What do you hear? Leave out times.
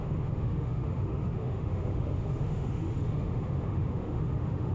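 Distant rocket rumble from the Atlas V carrying the GOES-R satellite as it climbs away.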